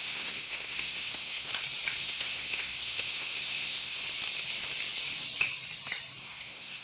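Sliced red onions sizzling in hot oil in a frying pan, just dropped in: a steady hiss with a few faint pops that eases a little near the end.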